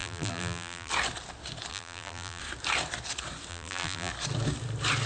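Gloved hands pressing and kneading crumbly cornmeal dough together in a glass bowl: faint, brief rubbing strokes, about five of them, each with a dull low thud.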